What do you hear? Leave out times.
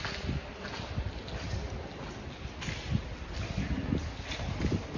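Footsteps of several people walking on the gravelly floor of a disused railway tunnel, irregular steps and scuffs over a steady low rumble.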